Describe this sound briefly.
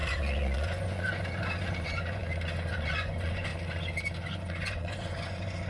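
A John Deere 7820 tractor's diesel engine runs steadily under load while it pulls a Horsch disc cultivator through stubble, growing louder as it passes close. The cultivator's discs and tines rattle and crackle as they work the soil.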